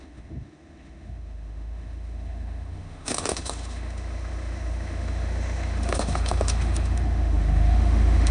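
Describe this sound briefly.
A car engine idling with a steady low rumble while its tyre rolls over plastic toys on brick paving.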